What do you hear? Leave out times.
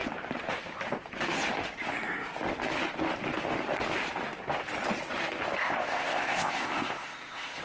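Nylon chest waders rustling and being tugged as they are pulled on, with scuffing steps and irregular knocks as the rubber boot-feet are stepped into.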